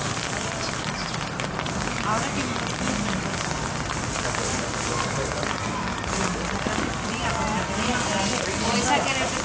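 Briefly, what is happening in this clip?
Indistinct chatter of people talking in the background over a steady crackling patter of rain.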